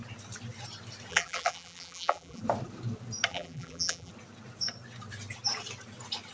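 Wooden spoon stirring a yogurt mixture in a stainless steel bowl: faint wet squelches and scattered clicks, over a low steady hum.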